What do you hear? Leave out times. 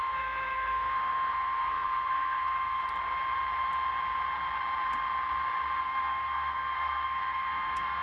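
A Zenith tube radio's speaker giving out a signal generator's steady test tone over hiss while the set is being aligned on the broadcast band.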